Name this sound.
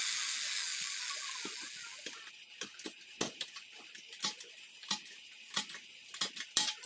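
power tool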